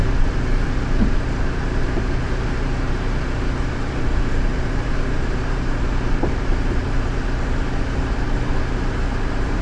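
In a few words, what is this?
hammer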